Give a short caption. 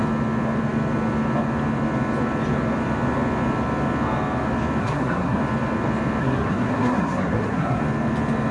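Steady jet engine drone and rushing airflow heard inside the cabin of an Airbus A321 in the climb after takeoff, a constant low hum with higher steady tones and no change in level.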